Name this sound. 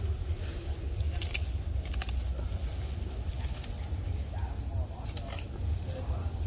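insects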